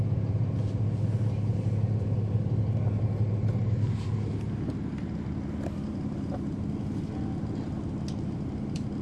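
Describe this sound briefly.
Cummins ISL9 diesel of a 2010 NABI 40-SFW transit bus heard from on board, running steadily under way with a strong low drone.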